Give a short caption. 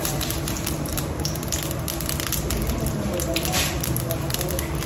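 Whole spices sizzling in hot desi ghee in a steel kadhai: a steady fry noise with irregular small pops and crackles, and a low steady hum underneath.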